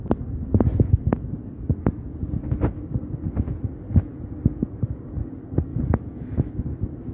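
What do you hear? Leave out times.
A steady low hum with irregular knocks and clicks scattered through it.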